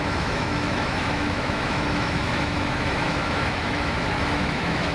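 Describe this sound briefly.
Cotton-waste recycling machine running steadily: a dense, even mechanical noise with a constant hum.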